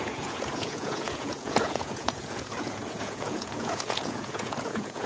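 Bicycle riding on nearly flat tyres over a gritty asphalt path: a steady rough rolling noise with scattered sharp ticks and rattles, the sharpest about one and a half seconds in.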